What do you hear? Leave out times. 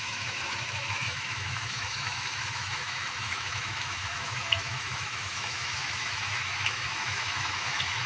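Salmon steaks sizzling in hot oil in a wok, a steady hiss that grows slowly louder as the pan fills with steaks.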